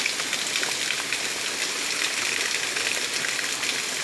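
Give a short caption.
Water jetting hard from the open end of a plastic water pipe and splashing onto rocks, a steady rushing spatter.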